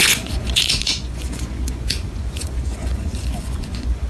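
Plastic cable tie being zipped tight through its ratchet head: two quick rasping zips in the first second, followed by a sharp click and another click about two seconds in.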